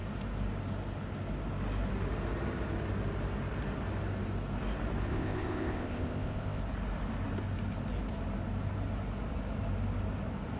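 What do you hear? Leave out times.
An engine idling steadily with a low hum.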